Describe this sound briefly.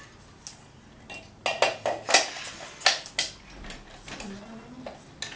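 Metal reflector dish knocking and clicking against a studio LED light head as it is handled and fitted on.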